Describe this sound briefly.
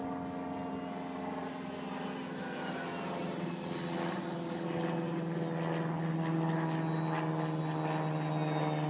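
Radio-controlled F-18 model jet's 70 mm electric ducted fan, a steady multi-tone whine that grows louder as the model flies closer.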